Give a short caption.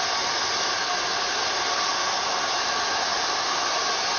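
Handheld hair dryer running continuously as it blows on wet hair: a steady rush of air with a faint steady whine.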